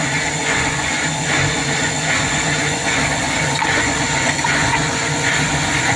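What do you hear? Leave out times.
Hotpoint Ariston front-loading washing machine on its spin cycle, the drum spinning fast with a steady motor hum. A few short knocks come through.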